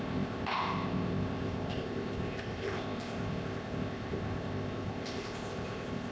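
Water chiller for a laser welding machine running with a steady hum. About half a second in there is one sharp clack, and later a few light clicks, from the fill cap and a plastic container being handled at the chiller's fill opening.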